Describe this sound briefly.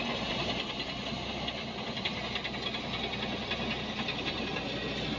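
New Holland 8060 combine harvester's diesel engine running as the machine travels on its tracks, a loud steady mechanical din.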